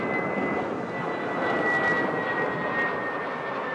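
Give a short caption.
Airbus A320-232's IAE V2500 turbofan engines climbing out after takeoff.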